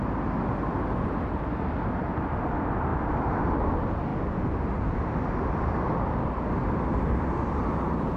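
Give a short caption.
Street traffic noise with a Tatra T3 tram running in on its tracks.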